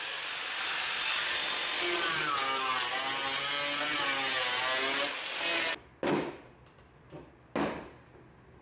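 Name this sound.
angle grinder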